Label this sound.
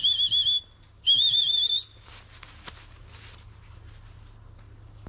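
dog whistle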